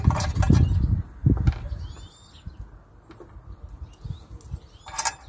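Hands fitting a steel bracket, bolts and nuts onto an electric hoist's sheet-metal casing: low knocks and rumbles in the first second and a half, then sharp metallic clicks near the end. Faint bird chirps are heard in the quiet middle.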